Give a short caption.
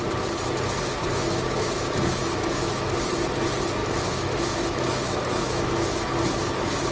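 BCX fiber laser marking machine engraving a photo onto stainless steel.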